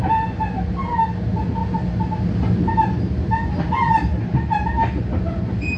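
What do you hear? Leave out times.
Long Island Rail Road commuter train running at speed, heard from inside the car: a steady low rumble of wheels on rail with a faint constant whine.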